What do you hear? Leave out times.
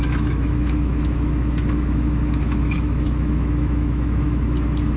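Combine harvester engine running steadily, with scattered clicks and rattles over it.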